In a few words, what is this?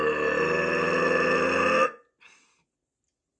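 burp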